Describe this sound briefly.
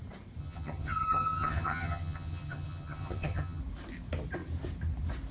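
Week-old Entlebucher Mountain Dog puppy crying.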